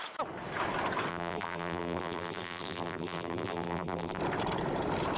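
Concrete mixer's engine running with the drum turning, while the smashed pieces of a television clatter and knock inside the steel drum.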